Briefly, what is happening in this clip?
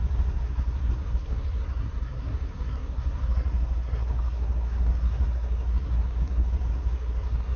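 Steady low background rumble with a faint hiss and a thin, steady high tone, unchanging throughout.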